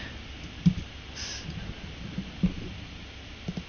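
A few faint, separate clicks of a computer mouse over quiet room tone.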